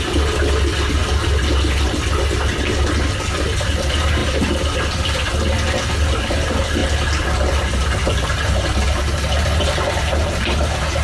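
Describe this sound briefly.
Steady water noise.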